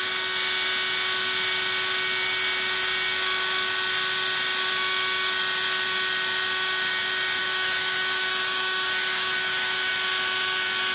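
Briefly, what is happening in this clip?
Small electric milling spindle on an ABB IRB 120 robot arm running at high speed while milling, a steady high-pitched whine with a faint hiss.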